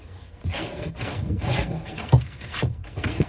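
Hand-handling noise in the wooden under-bed compartment: irregular rubbing and scraping, with a sharp knock about two seconds in and another near the end.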